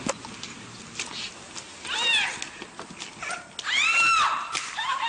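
A cat screeching in pain while a deer stomps on it: three drawn-out yowls, each rising and then falling in pitch, the longest and loudest about three and a half seconds in.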